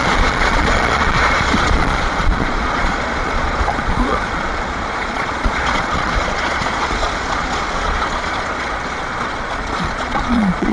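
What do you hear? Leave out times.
Rushing whitewater of a river rapid churning around a kayak.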